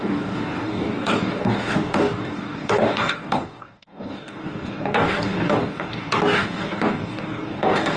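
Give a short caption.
Steel ladle stirring a metal cooking pot of simmering liquid and knocking against its sides.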